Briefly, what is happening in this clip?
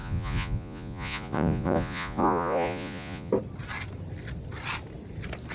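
Water-fed pole brush scrubbing a glass door: bristles rubbing on the wet glass, with the hiss of the fan spray jets in the brush washing the dirty water down the pane, and several sharp knocks.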